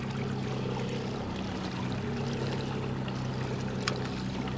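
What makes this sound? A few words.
outboard motor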